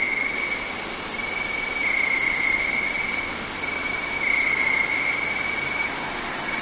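Night insects chirring: crickets keep up a steady high trill, while a higher, faster pulsing chorus of insects cuts in and out every second or so.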